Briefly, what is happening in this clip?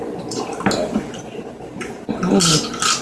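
Close-up wet mouth sounds of a person licking and sucking her fingers while eating boiled blue crab.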